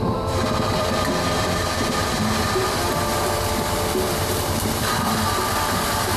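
Buttermilk pancake batter sizzling as it is poured into a hot frying pan: a steady hiss that starts just under half a second in.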